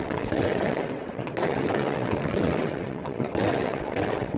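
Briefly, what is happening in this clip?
Many fireworks going off at once.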